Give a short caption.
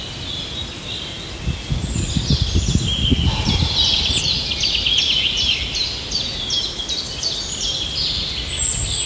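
Small songbirds singing, with many quick repeated high chirps and trills, over a low rumble of wind on the microphone.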